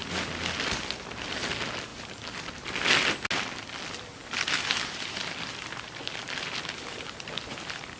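Dry fallen leaves and nylon tent fabric rustling and crinkling as a small tent is pulled from its bag and spread out by hand on a groundsheet, in irregular handling noises, the loudest about three seconds in and another about four and a half seconds in.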